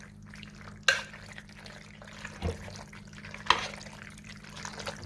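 A spoon stirring cooked penne through a thick, creamy sauce in a crock-pot's ceramic insert: soft wet squelching, with a sharp clack about a second in and again just before four seconds as the spoon knocks the pot.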